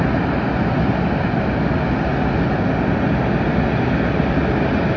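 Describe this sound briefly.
Qantas Airbus A380-800's four Rolls-Royce Trent 900 turbofans running at taxi power, a steady jet noise that grows gradually louder as the airliner taxis toward the microphone.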